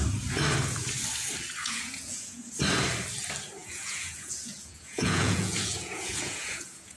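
A man breathing out hard and straining during a floor exercise, a few forceful breaths a couple of seconds apart, each fading out over about a second.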